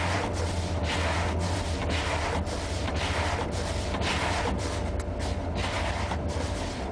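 Windshield wiper blades scraping back and forth over a frosted windshield, about two strokes a second, over the steady low idle of a 1986 Ford F-150's fuel-injected 302 V8 warming up after a cold start.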